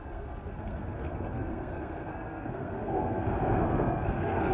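Jet airliner, a Boeing 737-800 with CFM56 turbofans, on final approach, its engine rumble growing steadily louder as it comes in to land.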